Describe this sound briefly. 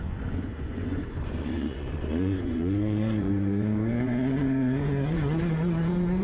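Husqvarna 125 cc two-stroke dirt bike engine under hard riding, revving up and down as the rider accelerates, shifts and backs off, its pitch climbing and falling again and again.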